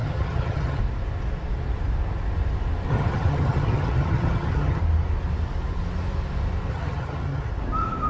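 Steady low rumble of city traffic noise, with a brief two-step tone that steps up in pitch near the end.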